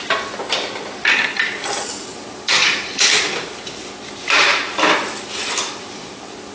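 Aluminium 2020 frame extrusions and a printed plastic spacing jig being handled and set down on a stone countertop: a string of irregular metallic clinks and knocks, the loudest a little past halfway.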